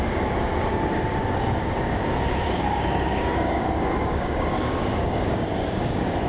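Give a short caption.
Go-kart motor heard from on board, running hard over a constant low rumble. Its pitch rises slowly, drops back and climbs again several times as the kart speeds up and slows.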